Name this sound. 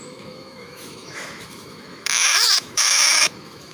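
barbet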